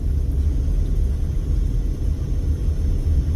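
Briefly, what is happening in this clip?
Steady low road rumble inside the cabin of a moving Mercedes-Benz, from its tyres and engine.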